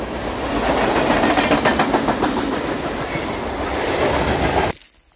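Freight train rolling past, a steady loud rumble of rail cars with wheels clacking over the rail joints; it cuts off suddenly about four and a half seconds in.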